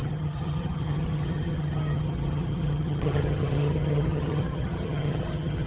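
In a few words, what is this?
bus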